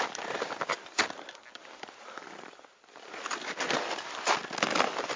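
Boots crunching step by step in firm snow on a climb, with irregular crackling and rustling of gear and clothing; a brief pause about two and a half seconds in.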